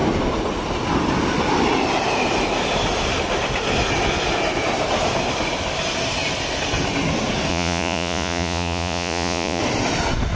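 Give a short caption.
Freight train of tank wagons passing close by: a steady, loud rumble and clatter of wheels and bogies running over the track.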